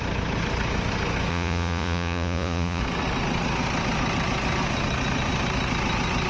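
Toyota Innova engine idling steadily while the steering is turned from lock to lock, with the newly fitted power steering pump making no whine: the steering noise has been cured.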